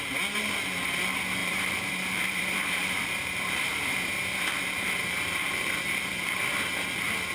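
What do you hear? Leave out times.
Motocross bike engines idling and being revved on the starting line.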